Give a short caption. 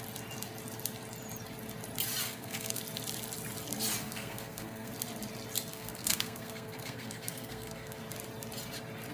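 Shrimp sizzling in oil on a teppanyaki steel griddle, with scattered clicks and scrapes of a metal spatula on the plate.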